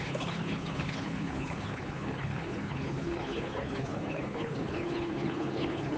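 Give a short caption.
Wetland birds calling: many short, overlapping calls and chatter scattered through, over steady low held tones.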